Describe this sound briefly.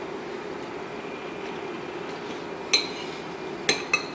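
A metal spoon clinking against a ceramic bowl as it scoops up curry.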